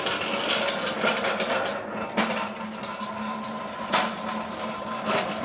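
Empty hand pallet jack pulled across asphalt, its steel wheels rumbling and rattling over the rough surface, with a few sharp clanks from the forks and handle.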